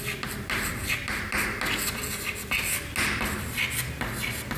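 Chalk writing on a chalkboard: irregular sharp taps and short scratching strokes as letters are written.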